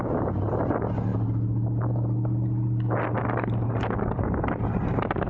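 Wind buffeting the microphone while riding on the back of a moving truck, with the truck's engine giving a steady low hum that comes in about half a second in and fades near the end.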